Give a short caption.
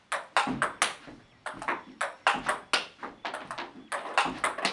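Table tennis ball in a forehand topspin rally.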